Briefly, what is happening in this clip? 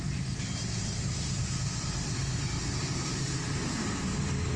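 Freight train rolling past at close range, its tank cars and other freight cars clattering over the rails with scattered sharp clicks.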